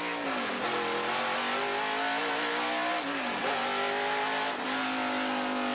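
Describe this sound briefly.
NASCAR race truck's V8 engine heard from inside the cab, accelerating hard through the gears.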